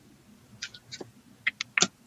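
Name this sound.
clicks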